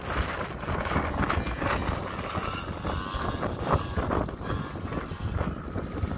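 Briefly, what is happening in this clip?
Children's small dirt-bike engines running, swelling louder and fading again, with wind buffeting the microphone.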